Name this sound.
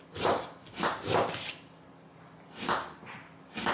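knife chopping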